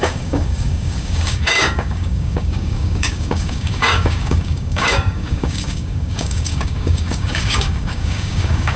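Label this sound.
pot and spoon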